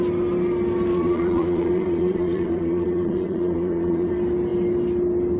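A steady machine hum with one constant droning tone under a faint even rush, holding level throughout.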